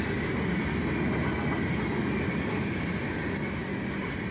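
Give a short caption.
Freight train of covered hopper cars rolling steadily past, its steel wheels rumbling on the rails.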